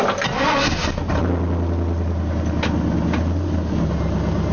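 Chevy C10 pickup's engine being restarted after stalling. It cranks with an irregular clatter, catches about a second in, and then idles steadily, heard from inside the cab. The engine is starved by a failing fuel pump that cuts in and out.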